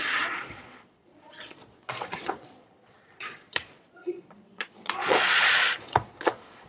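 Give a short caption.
Sketchbook pages being handled and turned.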